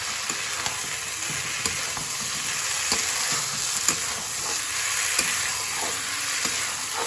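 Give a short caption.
Cauliflower and pea masala sizzling in a kadhai while a metal spatula stirs and scrapes it against the pan.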